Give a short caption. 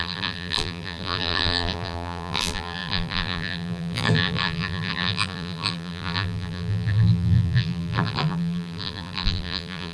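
Plastic housing of a Minelab CTX 3030 control box being handled and pressed together: scattered light clicks, taps and scrapes of plastic.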